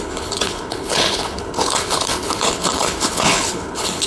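Scissors snipping through foam and plastic packing wrap, with a few sharp cuts amid plastic crinkling.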